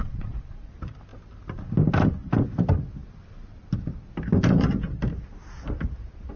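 Knocks and thuds on a boat deck as a fishing rod and gear are handled, with two louder clusters of knocks about one and a half and four and a half seconds in and lighter clicks between them.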